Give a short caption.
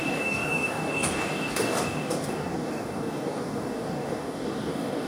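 Door-closing warning tone aboard a ČKD Tatra RT8D5M light rail car.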